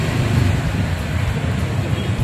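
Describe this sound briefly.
Street traffic noise: motor vehicle engines running nearby as a steady low hum.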